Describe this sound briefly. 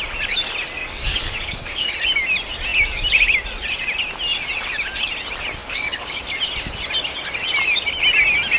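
Dense, continuous chirping of many small birds, high-pitched and irregular, with faint low bumps now and then.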